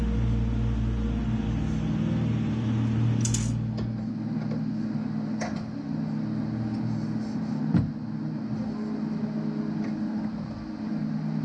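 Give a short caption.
Steel clanking and clicking on a steel welding table as a bar and tools are handled and set down, a dozen or so sharp clanks.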